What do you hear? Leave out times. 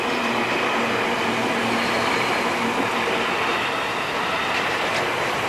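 Seibu Shinjuku Line electric commuter train rolling across a level crossing, a steady rumble with road traffic passing.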